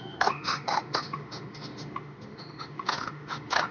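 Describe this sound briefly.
Scissors cutting through a paper plate: a run of short, irregularly spaced snips as the blades close on the paper.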